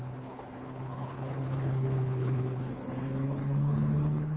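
Ferrari 812 Competizione's naturally aspirated V12 engine running at low revs as the car drives slowly past, its note rising a little about three and a half seconds in.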